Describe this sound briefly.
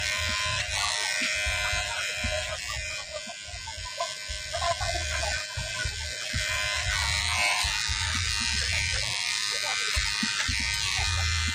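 Electric hair clippers buzzing steadily as they cut short hair, worked over a comb.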